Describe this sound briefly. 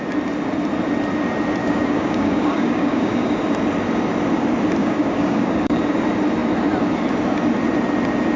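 Airbus A320 cabin noise on approach: the steady hum and rush of its CFM56-5A1 engines and the airflow.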